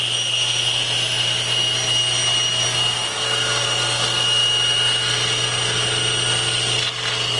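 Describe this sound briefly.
Table saw running with a steady low hum and a high whine while cutting a strip off a birch plywood drawer back, the blade raised.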